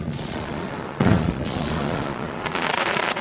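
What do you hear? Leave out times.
Aerial firework shells bursting.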